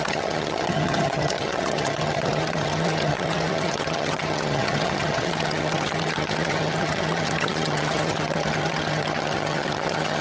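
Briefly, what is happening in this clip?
Heavy rain falling, with many close drops ticking sharply over an even hiss. A faint steady low hum runs underneath.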